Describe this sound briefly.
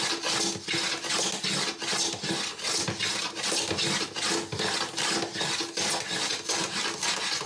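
Metal bench plane shaving a wooden beam by hand.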